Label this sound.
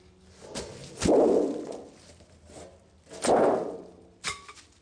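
metal sheet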